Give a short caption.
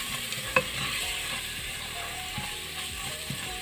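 Wooden spatula stirring and scraping onion-tomato masala in a metal pot, with a steady sizzle of the masala frying on low heat.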